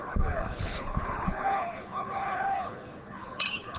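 Ballpark crowd chatter and background voices, then, near the end, one sharp metallic ping with a short ring: a metal college baseball bat striking the pitch.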